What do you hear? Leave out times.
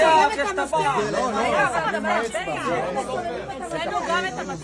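A group of people talking and calling out over one another, a dense overlapping chatter of several voices.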